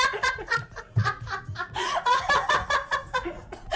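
A woman laughing hard in rapid, repeated bursts of high-pitched laughter.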